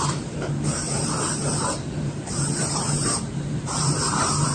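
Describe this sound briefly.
A sharp pencil drawing light ovals on sketchbook paper.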